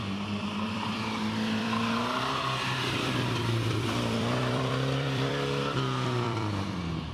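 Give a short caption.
Small classic car engines driven hard around a cone course, one car after another: revs climbing and dropping back again and again with the gear changes.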